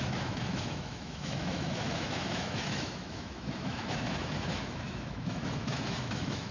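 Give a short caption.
Freight cars of a Norfolk Southern train rolling over a railroad diamond.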